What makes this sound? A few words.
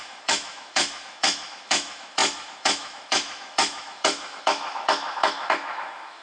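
bamboo knocking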